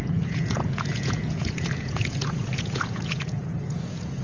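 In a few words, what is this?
wet clay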